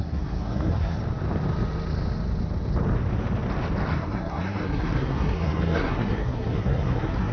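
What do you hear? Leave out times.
Go-kart engine running hard, heard from on board the kart over a steady rushing noise.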